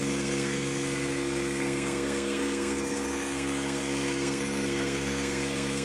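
Massey Ferguson tractor's diesel engine running hard at a steady, unchanging speed while the tractor is held standing on its rear wheels in a wheelie stunt.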